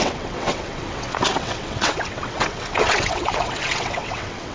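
Hooked carp splashing at the water's surface next to a landing net: a string of irregular, sudden splashes, the loudest about two and three seconds in.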